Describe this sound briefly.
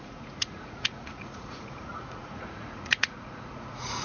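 Light clicks and knocks, a few of them in quick clusters, over a faint steady hum: handling noise from a handheld camera being moved around.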